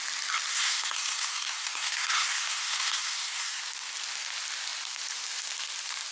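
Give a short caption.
Vegetarian white pudding frying in a pan over an open wood fire: a steady sizzle dotted with sharp crackling pops.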